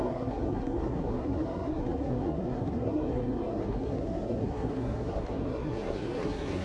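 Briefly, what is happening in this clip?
Wind rushing over the camera microphone and skis running over packed snow on a fast downhill run: a steady, loud, rushing rumble.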